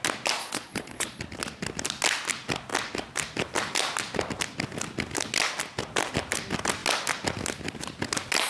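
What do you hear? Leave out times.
Saman dancers clapping their hands and striking their chests in unison, with no singing.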